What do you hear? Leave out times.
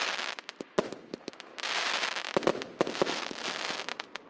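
Russkaya Pirotekhnika PC7510 'Sto v odnom' 100-shot, 1-inch firework cake in its finale.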